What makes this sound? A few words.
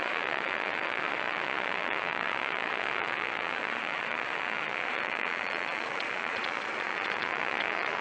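waterfall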